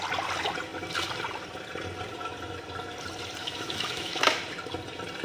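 Water running from a garden hose, pouring and splashing onto a tiled floor, with a hand rinsing something under the stream. A sharp knock about four and a half seconds in.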